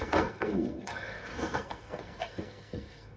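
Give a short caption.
A cardboard toy box being worked open by hand.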